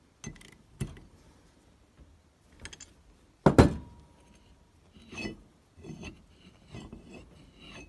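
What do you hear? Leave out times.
Small steel parts clinking and tapping as a bolt, washer and spacer are handled and fitted into the vise's swivel base.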